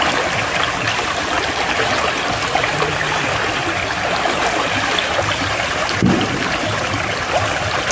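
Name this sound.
water flow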